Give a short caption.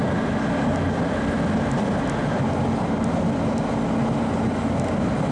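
Interior sound of a London Underground Jubilee Line 1996 Tube Stock train running on open track, heard from inside the carriage. It is a steady rumble of wheels on rail and running gear, with scattered clicks from rail joints and a faint motor whine that rises and falls in pitch.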